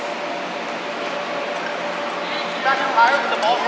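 Indistinct voices carrying through a reverberant indoor arena over a steady hum. About three seconds in, high-pitched shouting voices get louder.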